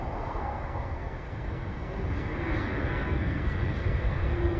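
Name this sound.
jet airliner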